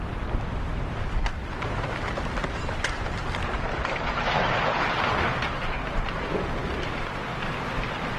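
Large warehouse fire burning: a steady crackling hiss over a low rumble, swelling louder about four to five seconds in. Wind rumbles on the microphone.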